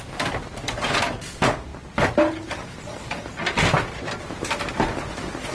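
Camping gear being handled and packed away: irregular rustling, scraping and light knocks.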